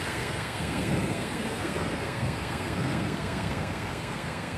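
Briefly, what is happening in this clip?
Steady rushing of floodwater pouring through a flooded street, with water gushing up out of a drain in the road.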